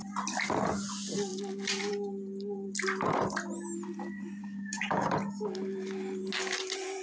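Water splashing and sloshing in a plastic basin as a hand places stones in it, in about six separate splashes. A steady hum runs underneath.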